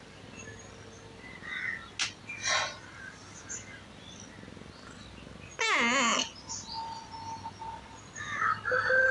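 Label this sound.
cat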